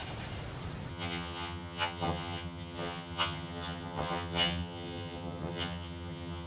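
Pliers and steel drum-brake springs and hardware clicking and clinking as the springs are worked off, with a sharper, briefly ringing metal clink about four and a half seconds in.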